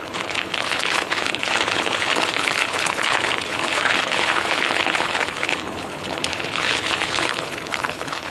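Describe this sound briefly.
Bicycle tyres rolling over a gravel path: a continuous crunching hiss full of small clicks from the stones.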